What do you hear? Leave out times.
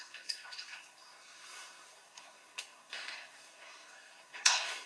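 A metal utensil stirring chicken pieces through thick marinade in a stainless steel bowl, with irregular clinks and scrapes against the bowl.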